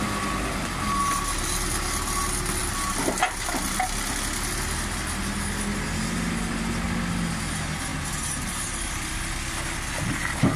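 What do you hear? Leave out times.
Fiat Kobelco backhoe loader's diesel engine running steadily as the machine works.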